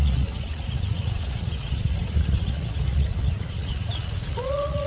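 Farm animals over a steady low rumble: faint high chirping throughout, then a drawn-out, quavering animal call about four and a half seconds in.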